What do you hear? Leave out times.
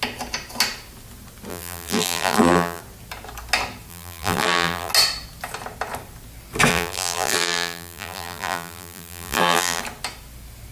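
Socket wrench loosening the cylinder head bolts of a Briggs & Stratton L-head engine one after another, in the torque-sequence order.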